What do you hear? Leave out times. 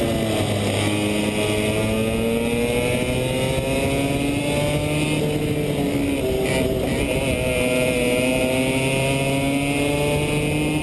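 100cc two-stroke kart engine at high revs, heard close up from on board.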